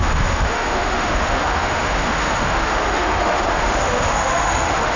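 Steady outdoor city background noise, with wind rumbling on the microphone during the first second or so.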